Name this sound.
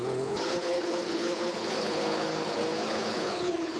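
race car engine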